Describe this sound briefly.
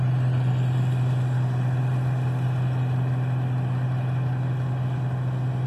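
Rice combine harvester running steadily as it cuts and threshes a paddy, a constant low engine hum with an even mechanical hiss over it.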